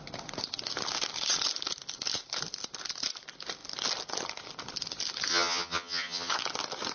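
Foil trading-card pack wrapper crinkling and tearing as it is opened by hand: a continuous run of sharp crackles.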